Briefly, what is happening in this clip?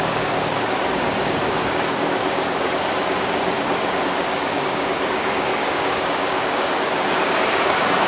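Four Allison T56 turboprop engines of a Lockheed C-130H Hercules at takeoff power during the takeoff roll: a loud rushing noise over a low propeller drone.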